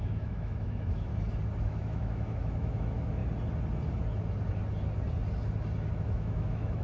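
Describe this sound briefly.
Volvo B9TL double-decker bus's 9.2-litre diesel engine running steadily under way, heard from on board with road noise, its pitch shifting only slightly.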